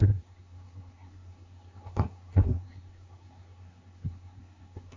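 Computer keyboard keystrokes: a few scattered clacks, about five in all, over a steady low electrical hum.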